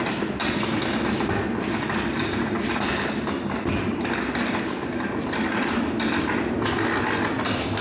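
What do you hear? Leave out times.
Small hard wheels of a loaded plywood dolly rolling over a concrete floor: a steady rumble with a few sharp knocks.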